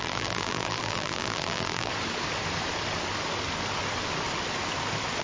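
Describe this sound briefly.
Steady rushing of a mountain brook as a small cascade pours over rock ledges into a plunge pool.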